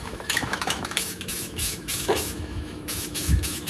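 Aerosol spray-paint can hissing in a quick series of short bursts as a plastic car interior trim piece is given a coat of paint.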